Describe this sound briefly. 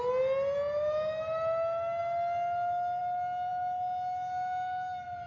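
Rotating outdoor warning siren being tested.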